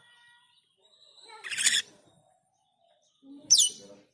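Asian glossy starling giving two short, sharp calls between pauses: a harsh call a little under two seconds in, and a high call near the end that sweeps quickly downward in pitch.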